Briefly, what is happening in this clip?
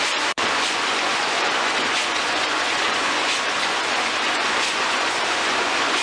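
Coal washing plant machinery running: a loud, steady rushing din of conveyors with wet coal pouring through chutes.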